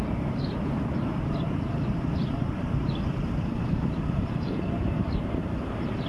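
Steady low background rumble. Over it, a small bird gives a thin, high, slightly falling peep about every three quarters of a second.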